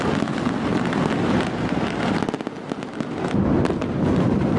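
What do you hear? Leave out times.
Dense, continuous barrage of fireworks and firecrackers going off across a city, a constant crackle packed with sharp bangs.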